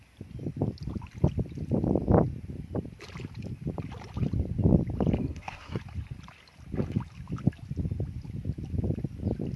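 Irregular splashing and sloshing of shallow muddy water as hands scoop and dig through wet mud, with wading steps in the water.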